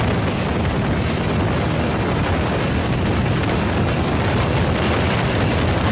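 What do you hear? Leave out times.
Heavy wind rushing over the microphone of a camera carried on a moving vehicle, over the rumble of engines and tyres in traffic.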